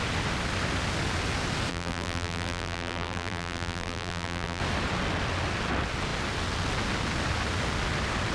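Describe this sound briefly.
Steady in-flight noise of a Robinson R22 helicopter: a constant rush of wind over the camera with a steady low drone from the engine and rotor underneath.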